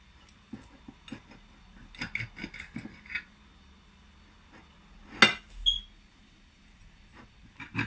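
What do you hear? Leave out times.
A metal cake server cutting through a soft cake, scraping and tapping against the plate beneath.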